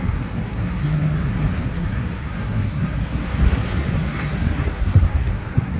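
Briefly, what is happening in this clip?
A low, irregular rumbling noise that fluctuates in loudness, with a faint steady hum above it.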